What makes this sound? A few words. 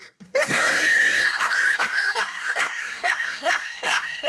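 laughter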